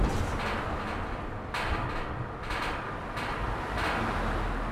Passage of cars on the bridge, recorded from adjacent pedestrian footbridge with Zoom H5+MSH-6
France métropolitaine, France, 7 January 2022